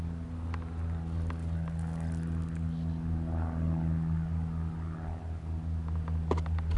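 A steady low engine hum, one even droning tone with its overtones, with a few light clicks over it.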